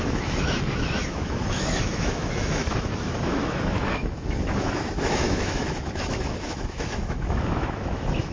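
Heavy wind rush buffeting an action camera's microphone as a snowboarder rides fast down the course, with the board's edges scraping and hissing over packed, rutted snow through the turns, swelling every second or two.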